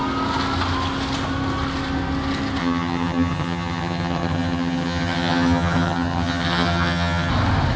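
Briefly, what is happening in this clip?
Diesel land-clearing machine working under load.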